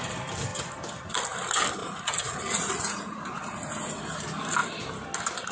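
A handful of sharp little clicks and taps from a screwdriver and the plastic parts of a fiber optic dome enclosure being handled while strain-relief screws are tightened, over a faint steady hiss.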